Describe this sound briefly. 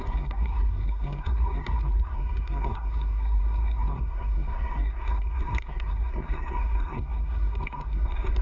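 Wind buffeting the microphone of an action camera carried on a fast mountain-bike descent of a dirt trail: a loud, steady, deep rumble with brief dips.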